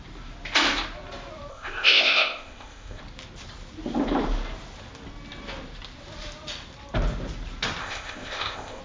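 Boer goat rams bleating, several separate calls in the first half, with a sharp knock about three-quarters of the way through.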